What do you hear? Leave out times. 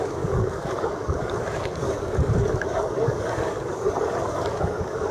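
Sea kayak paddling: water splashing and sloshing around the paddle blades and hull, with wind buffeting the microphone in a few low thumps.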